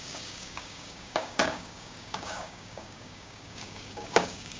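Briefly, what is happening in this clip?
Pieces of sausage sizzling as they brown in a lightly oiled frying pan, stirred with a utensil.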